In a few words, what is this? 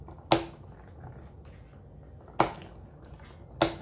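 tomato strainer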